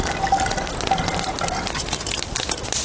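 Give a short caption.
Wood campfire crackling and popping.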